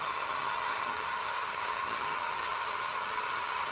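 Corded right-angle drill running at steady speed, its bit drilling into a snapped, seized alternator mounting bolt.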